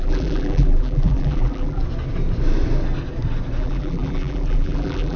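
Stylus writing a short handwritten phrase on a tablet screen: faint, irregular scratching and tapping strokes.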